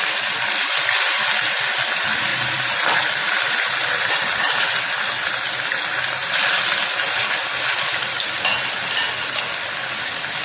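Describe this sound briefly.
Marinated paneer cubes shallow-frying in hot oil in a non-stick kadai.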